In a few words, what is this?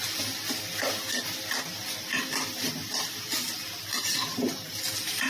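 spatula stirring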